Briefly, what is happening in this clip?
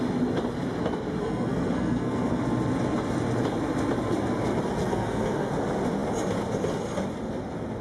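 Railway passenger coaches rolling slowly past, wheels clicking over the rail joints.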